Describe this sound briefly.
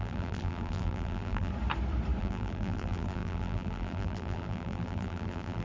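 A steady low hum of a running motor or engine.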